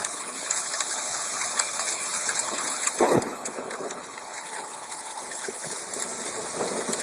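Hail falling, a dense steady patter of small ticks, with one short thump about two and a half seconds in.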